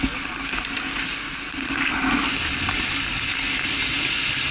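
Snowmobile engine idling with a low, steady hum under a steady hiss, with scattered small clicks and knocks.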